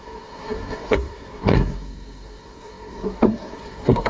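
About five separate thuds and knocks inside a car as backpacks are loaded and a car door is shut, the loudest about one and a half seconds in.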